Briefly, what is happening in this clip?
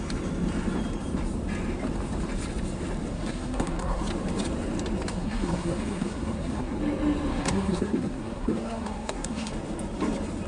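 Freight cars, covered hoppers and tank cars, rolling past close by: a steady rumble of steel wheels on the rails with scattered clicks and knocks.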